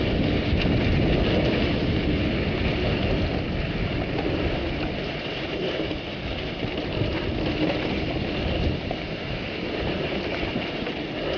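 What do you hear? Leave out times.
Mountain bike rolling down a dry, rocky dirt trail: tyres on loose dirt and gravel, the bike rattling over rough ground with a few sharper knocks, and wind on the microphone.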